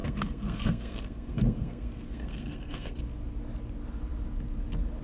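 Fillet knife cutting along a flounder's ribs and backbone on a plastic cutting board: faint slicing and scraping, with a brief knock about one and a half seconds in.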